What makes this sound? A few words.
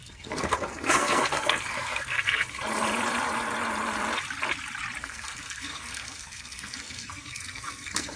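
toilet flush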